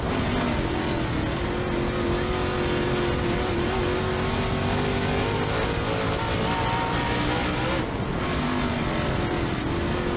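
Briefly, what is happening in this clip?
Super Late Model dirt race car's V8 engine heard from inside the cockpit, running hard at speed.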